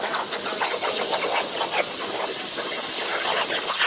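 CNC plasma cutter torch cutting a round hole through metal plate: the plasma arc gives a steady, loud hiss with a fine crackle.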